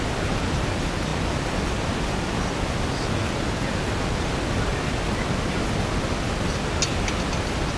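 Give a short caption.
Steady rushing noise over the GoPro's sound track, even and unchanging, burying the ceremony.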